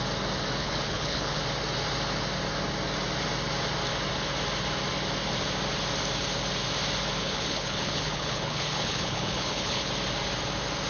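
Claas Dominator combine harvester working through standing grain: its engine and threshing machinery make a steady, even running noise with a strong hiss, which fades just before the end.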